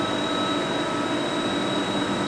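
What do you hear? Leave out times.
Heckert HEC 800 horizontal machining centre running behind its closed doors.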